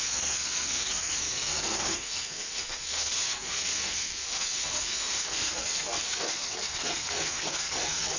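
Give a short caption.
High-pressure washer jet spraying a muddy truck wheel and tyre: a steady hiss of water, with the splashing swelling and fading as the jet moves over the rim and tread.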